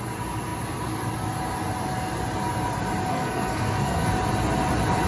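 A 50 hp Ingersoll Rand air compressor running in its enclosed cabinet: a steady machine hum with a few held whining tones, growing steadily louder.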